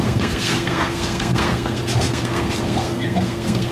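Paper pages being turned and handled close to a desk microphone: scattered soft clicks and rustles over quiet room tone with a faint steady hum.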